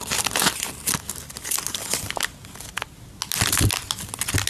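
Clear cellophane packaging bag around a squishy toy crinkling as it is handled, in irregular crackles that grow louder and denser about three and a half seconds in.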